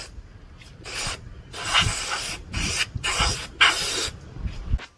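Compressed-air paint spray gun hissing in a series of short bursts as paint is sprayed onto a vehicle frame part.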